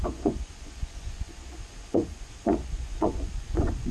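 Hollow knocks on a plastic kayak hull, about two a second with a break of a second or so early on, over a low wind rumble on the microphone.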